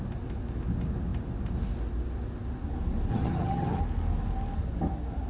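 Optare Solo M920 bus heard from inside the saloon, its engine running with a steady low rumble as it moves slowly in traffic. A steady drivetrain whine comes in about three seconds in as the bus picks up speed, with a short knock or rattle near the end.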